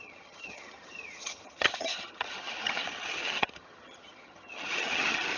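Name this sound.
footsteps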